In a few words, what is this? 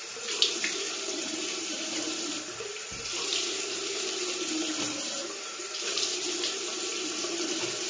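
water tap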